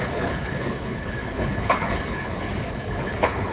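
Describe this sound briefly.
Kagoshima City streetcars running on the rails through a curve: a steady low rumble with thin wheel squeal and clicks over the track.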